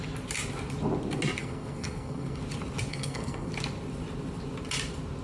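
A few scattered small clicks and taps of plastic telephone parts being handled, as the transmitter and its cap are fitted back into a Trimline handset.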